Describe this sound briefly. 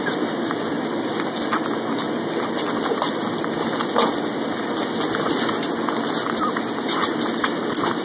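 Yorkshire terrier puppy suckling from a feeding bottle: faint, scattered little sucking clicks and smacks.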